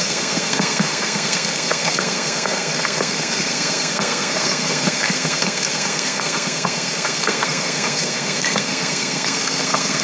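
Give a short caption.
Steady summer rain falling.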